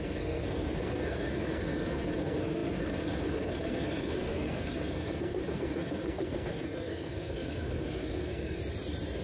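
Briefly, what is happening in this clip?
Norfolk Southern mixed freight train's cars rolling past close by: a steady rumble of steel wheels on the rails.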